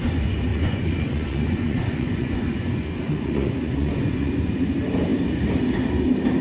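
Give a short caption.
Intercités Corail passenger coaches rolling slowly past along the platform, a steady low rumble with wheels clicking over rail joints, growing gradually louder as the train picks up speed.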